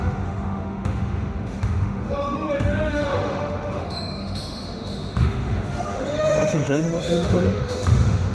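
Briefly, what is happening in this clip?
Basketball dribbled on a hardwood gym floor during play, short knocks coming steadily throughout, with players' shouts ringing in the large hall and loudest a few times.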